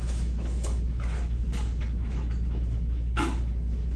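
Classroom room tone: a steady low hum with scattered soft clicks and taps from students working at their desks, and one sharper click about three and a half seconds in.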